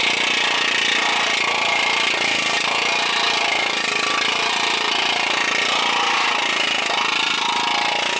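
Planishing hammer running steadily, its dies rapidly hammering a sheet-metal motorcycle fender panel to smooth the transition in the shape.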